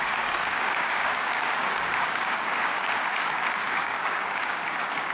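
Large audience applauding: steady, dense clapping that eases slightly near the end.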